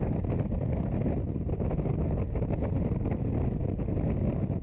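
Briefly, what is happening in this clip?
Yamaha FJ-09's three-cylinder engine running steadily at highway cruising speed, mixed with a heavy, even rush of wind over the camera microphone. It neither revs up nor drops off.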